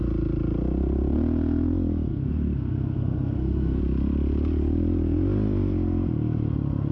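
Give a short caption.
Dirt bike engine ridden along a rough trail, loud and close.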